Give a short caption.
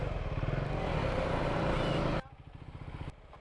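KTM 390 Adventure's single-cylinder engine pulling away under throttle.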